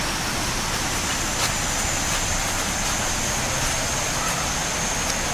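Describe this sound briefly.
Steady outdoor ambience: an even rushing noise with a continuous high-pitched whine, and a few faint ticks.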